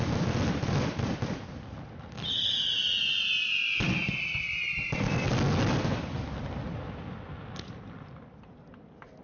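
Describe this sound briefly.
Daytime fireworks battery firing.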